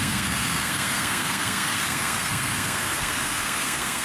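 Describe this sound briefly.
Steady rain hissing throughout.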